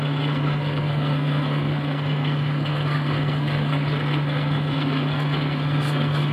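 A steady low hum with an even hiss over it, unchanging in level; no distinct scraping strokes stand out.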